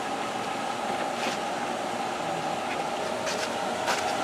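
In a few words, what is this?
plastic toy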